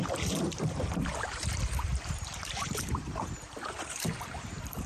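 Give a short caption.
Kayak being paddled on calm water: irregular paddle splashes and drips, with scattered light knocks and clicks.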